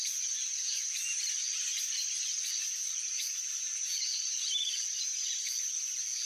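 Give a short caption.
Steady high-pitched insect chorus, with a few short chirps now and then.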